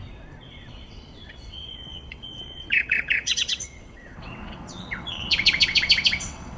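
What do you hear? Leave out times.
Songbirds singing.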